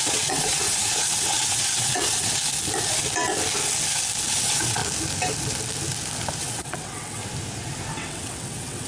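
Oil sizzling as fresh peanuts, onions and dried red chillies are stirred and sautéed in a stainless steel pot, with a metal spoon scraping and clinking against the pot. About six and a half seconds in, the sizzle drops suddenly to a quieter hiss.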